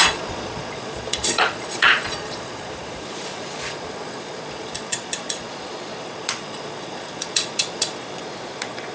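Kitchen knife knocking on a wooden cutting board and clicking against a piece of yuca (cassava) as its skin is peeled off. There are a few sharp knocks in the first two seconds, then scattered lighter clicks.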